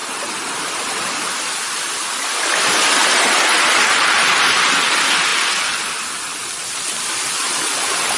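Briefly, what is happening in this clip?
Sea surf washing on a shore.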